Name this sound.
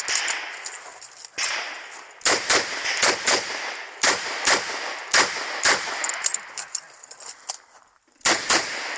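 revolver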